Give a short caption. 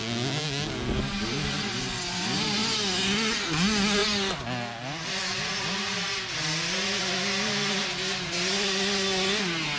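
Youth dirt bike engines revving hard and shifting as the bikes ride past, the pitch climbing and dropping again and again through the gears, with more than one bike heard at times.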